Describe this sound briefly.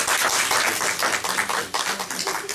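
Congregation applauding.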